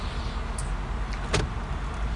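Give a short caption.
A car's engine and tyres give a steady low rumble, heard from inside the cabin as it drives slowly.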